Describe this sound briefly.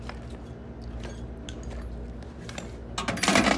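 Metal clanks and clinks of a treadmill motor being taken apart by hand with a spanner, the housing and parts knocked and set down: about a dozen separate knocks with gaps between, over a faint steady hum.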